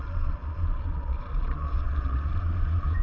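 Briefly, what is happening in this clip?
Airflow buffeting a wing-mounted camera's microphone on a hang glider in flight, a steady low rumble. Over it a flight variometer beeps in quick runs that rise and fall in pitch, signalling climb in thermal lift.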